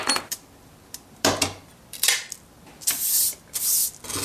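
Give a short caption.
Stained glass being cut and handled: an irregular run of sharp clicks, snaps and clinks as glass pieces are broken off with pliers and set down on the board.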